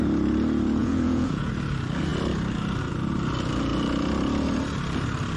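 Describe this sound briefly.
Off-road motorcycle engine running hard under the rider, its revs rising and falling over and over as the throttle is worked along a race course.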